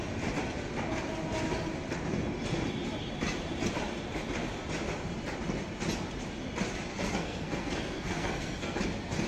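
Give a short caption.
Bangladesh Railway intercity passenger coaches rolling past, a steady rumble with the wheels clicking over the rail joints.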